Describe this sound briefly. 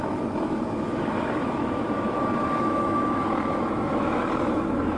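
McDonnell Douglas MD520N NOTAR helicopter in flight: its turbine engine and main rotor run steadily, with a whine whose pitch slowly bends up and down as the helicopter moves.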